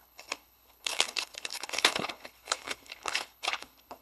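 A sheet of clear stamps on its plastic backing crinkling and crackling in the hands as a stamp is peeled off it, in a run of irregular crackles starting about a second in.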